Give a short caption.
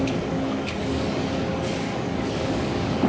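Electric extrusion blow moulding machine running while making plastic detergent bottles: a steady mechanical hum with a few light clicks and knocks.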